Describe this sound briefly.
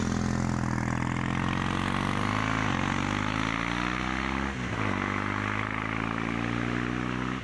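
Kawasaki W800 Cafe's air-cooled 360° vertical-twin engine and exhaust. It rides past with its pitch dropping.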